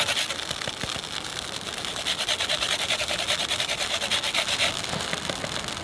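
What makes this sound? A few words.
grater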